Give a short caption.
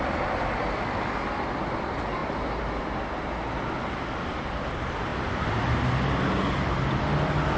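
City street traffic: a steady wash of passing cars.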